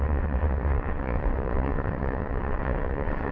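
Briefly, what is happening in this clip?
Vossloh Euro 4000 (Renfe class 335) diesel locomotive hauling a freight train through the station at speed: a loud diesel rumble with a steady whine as it approaches and passes.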